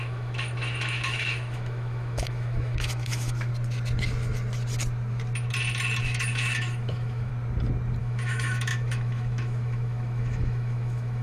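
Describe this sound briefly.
Small metal parts clinking and scraping in short bursts as tank-to-bowl bolts, washers and nuts are fitted and tightened under a toilet tank.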